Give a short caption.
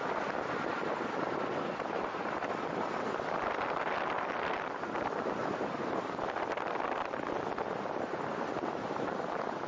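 Steady wind rush over the microphone of a camera riding along on a road bicycle at speed.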